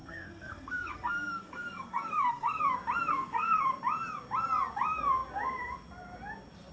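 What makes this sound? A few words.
puppy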